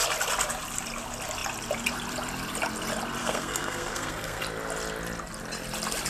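A wire whisk stirring salt brine in a glass bowl: steady swishing and sloshing of liquid with many light ticks of the whisk against the glass. The undissolved rock salt and sugar are being whisked in to dissolve into the water and vinegar of a pickling brine.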